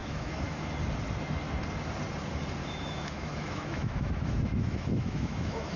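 Low rumble of a large engine running, swelling for a moment about three and a half to four and a half seconds in.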